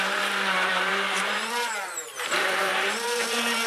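Hand-held immersion (stick) blender running in a plastic jug, puréeing leafy greens, oil and grated cheese into pesto. Its steady motor whine dips in pitch and comes back up about halfway through.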